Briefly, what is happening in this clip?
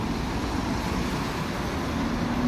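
Steady hiss of a rain-soaked city street: rain and traffic on wet roads, at an even level throughout.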